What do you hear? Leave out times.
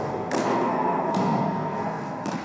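Racquetball play: a series of sharp smacks as the hollow rubber ball strikes racquet strings, court walls and floor, each hit echoing briefly in the enclosed court.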